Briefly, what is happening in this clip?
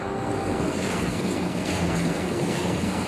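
Polythene bag-making machinery running.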